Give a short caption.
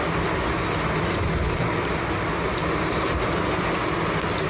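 Yellow crayon rubbed back and forth on paper, colouring in an area with steady scratchy strokes over a low background rumble.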